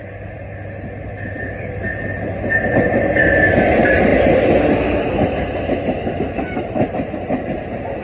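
A train approaching and passing, growing louder to a peak about halfway through and easing off after, with rapid clicking of the wheels over rail joints as the cars go by.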